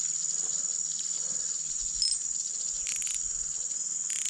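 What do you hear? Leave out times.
Steady high-pitched drone of insects.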